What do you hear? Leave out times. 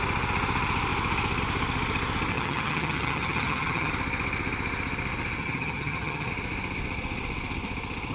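Single-cylinder diesel engine of a two-wheel power tiller running steadily under load as its cage wheels churn through a flooded rice paddy.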